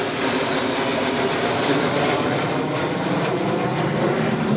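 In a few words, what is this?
jet aircraft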